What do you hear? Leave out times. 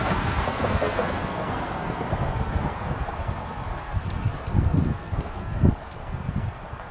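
Wind buffeting the microphone in irregular gusts.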